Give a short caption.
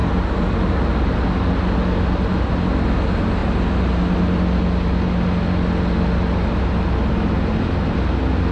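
TVS Apache 200 single-cylinder motorcycle engine running steadily at cruising speed, mixed with heavy wind and road noise, inside a road tunnel.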